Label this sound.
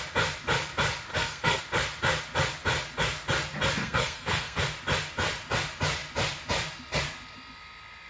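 locomotive air pump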